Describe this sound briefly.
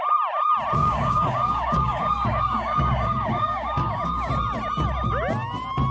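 Several police sirens wailing together in a fast, repeating yelp, overlapped by slower falling wails.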